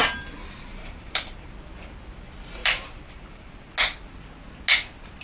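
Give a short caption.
A spoon clinking against a glass bowl as margarine is mashed and stirred in it.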